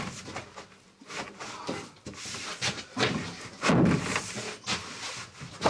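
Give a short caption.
Large plywood wall panel being manoeuvred and pushed up into place against the cabin side: a run of irregular knocks and thuds of the board against the framing and wall.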